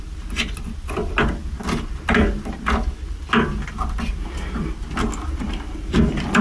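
Small clicks and taps of a hand handling the wiring and lamp housing inside an opened microwave oven, with a few sharper knocks on the metal.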